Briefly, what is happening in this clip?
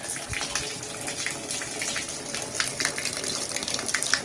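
Bathtub tap turned on.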